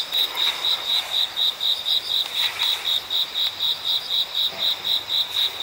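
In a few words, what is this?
cricket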